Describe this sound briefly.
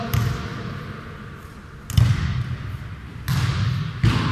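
A futnet ball being kicked and bouncing on the hard floor of a large sports hall: six sharp thuds, each with a hall echo.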